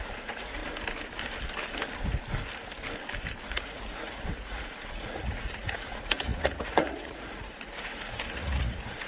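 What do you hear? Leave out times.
Mountain bike rolling over a gravel dirt track.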